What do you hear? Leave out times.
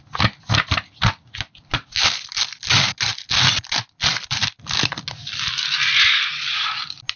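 Plastic building bricks being handled and snapped together.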